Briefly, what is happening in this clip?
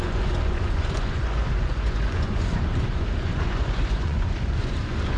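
Steady wind rumble on a bike-mounted action camera's microphone, mixed with bicycle tyres rolling over paving stones.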